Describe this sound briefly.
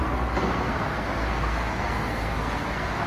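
Steady outdoor background noise: an even rushing haze over a town and river.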